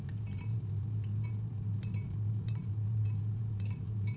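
Banana fritters frying in hot oil in a pan: scattered light pops and clinks, several a second, over a steady low hum.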